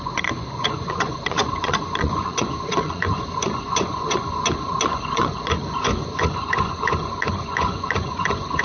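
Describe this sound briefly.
Toy washing machine on its final spin.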